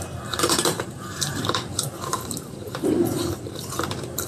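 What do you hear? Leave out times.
A person biting and chewing pieces of baked terracotta clay pot: steady grinding chews broken by sharp, irregular crunches as pieces snap off between the teeth.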